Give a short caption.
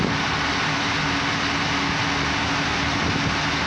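Irish Rail Commuter diesel multiple unit standing with its engines idling: a steady diesel drone with a constant low hum that neither rises nor falls.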